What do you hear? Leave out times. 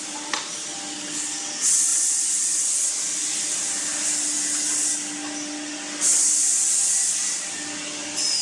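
CNC side-drilling machine running: a steady motor hum under a high-pitched hiss that cuts in and out several times.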